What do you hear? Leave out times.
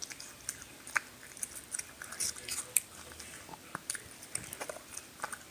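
Pomeranian chewing pieces of raw Asian pear, a run of irregular crisp crunches.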